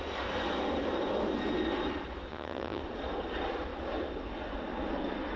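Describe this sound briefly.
Jet engines of a Boeing 767 airliner running at takeoff power through the takeoff roll and climb-out.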